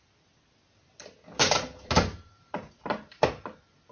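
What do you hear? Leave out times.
Brunsviga pinwheel mechanical calculator being cranked.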